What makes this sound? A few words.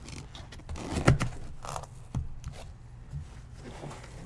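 cardboard box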